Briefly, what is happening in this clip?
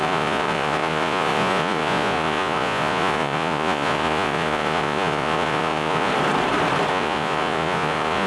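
Heavy rain falling on a car's roof and windshield, heard from inside the cabin.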